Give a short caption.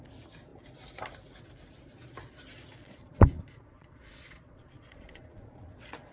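Cardboard album packaging and photobook pages being handled: paper sliding and rustling.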